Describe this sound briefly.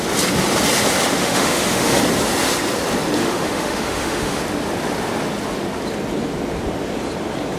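Rushing water.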